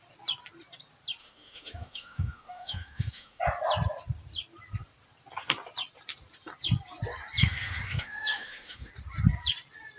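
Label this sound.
rooster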